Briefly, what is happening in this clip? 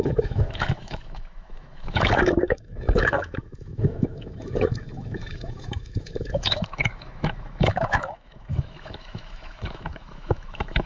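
Sea water sloshing and gurgling around a kayak and a diver in the water, with underwater bubbling.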